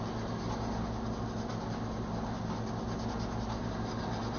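Oil-based colored pencil rubbing on coloring-book paper in light, steady strokes, blending the edges of the colour: a faint, even scratching. A low steady hum sits underneath.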